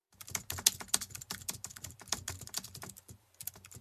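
Rapid keyboard typing: a fast, uneven run of key clicks that begins just after the start, with a short pause a little past three seconds in.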